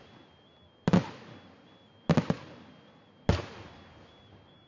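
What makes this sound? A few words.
fireworks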